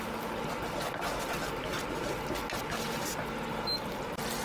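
Wooden spatula stirring a thick chilli sauce in a nonstick frying pan, giving a few light clicks against the pan over a faint steady hiss.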